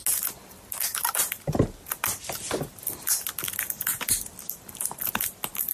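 Small pink plastic toy capsule being twisted and pried open by hand: a run of irregular sharp plastic clicks and creaks, with one duller knock about one and a half seconds in.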